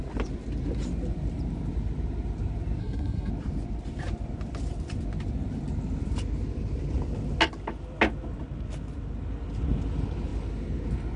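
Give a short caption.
A generator on a fishing boat running with a steady low rumble, powering the LED fishing lamps.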